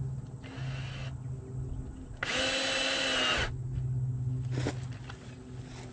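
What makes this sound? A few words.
drill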